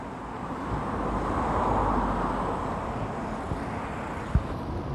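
Road traffic heard from a moving bicycle: a car passing on the road alongside, swelling to its loudest about two seconds in and then fading, over a steady low rumble of wind and tyre noise. One short sharp click a little past four and a half seconds.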